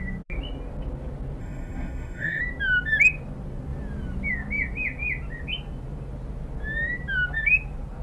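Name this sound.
shama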